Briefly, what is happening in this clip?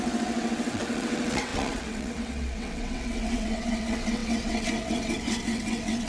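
1955 Chevrolet pickup's engine idling steadily as it warms up, with an even, rapid exhaust pulse.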